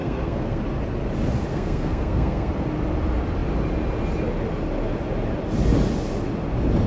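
Hong Kong double-decker tram running along its street track, heard from the upper deck: a steady low rumble, with two short hisses about one and a half seconds in and about five and a half seconds in.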